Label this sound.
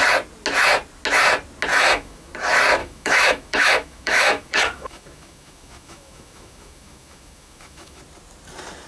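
file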